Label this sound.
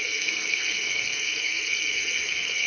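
water tap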